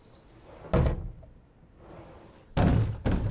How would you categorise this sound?
Sound effects > Other mechanisms, engines, machines